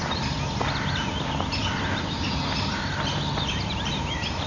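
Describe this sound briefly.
Early-morning chorus of songbirds: many overlapping chirps, trills and whistles all through, over a steady low background rumble and a faint steady tone.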